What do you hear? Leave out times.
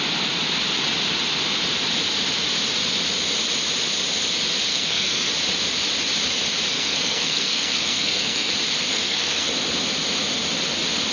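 Water gushing out of a seawall outfall and splashing onto rocks and into the sea: a steady, unbroken rushing.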